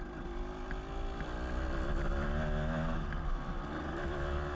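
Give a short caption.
Dirt bike engine revving up and down under load.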